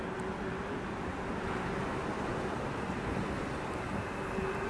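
Double-deck electric regional train rolling slowly past along a station platform: a steady rumble of wheels on rail with a faint motor hum that grows clearer near the end.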